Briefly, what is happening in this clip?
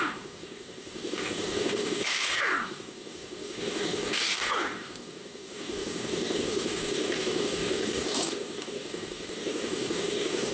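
Pneumatic impact wrench spinning off the 19 mm lug nuts of a front wheel: three short rattling bursts, each winding down in pitch as the trigger is let go, over a steady machine hum.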